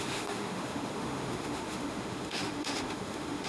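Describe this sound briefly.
Handheld camera and clothing handling noise in a small car cabin.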